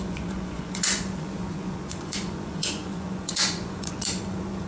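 Kizer Begleiter XL plunge-lock folding knife being worked in the hand, freshly fitted with caged ceramic pivot bearings. Its blade and lock give about nine sharp, small clicks at irregular intervals.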